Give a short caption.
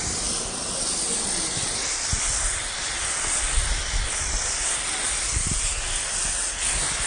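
Pressure washer with a foam cannon spraying touchless shampoo foam.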